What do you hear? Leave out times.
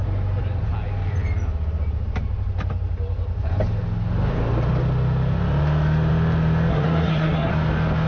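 Can-Am Maverick side-by-side's engine running under way, heard from inside the open cab.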